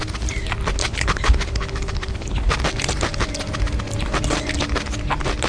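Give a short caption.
Close-up crunching of Cap'n Crunch cereal being chewed: rapid, irregular crackles and snaps. The cereal is still crunchy in milk.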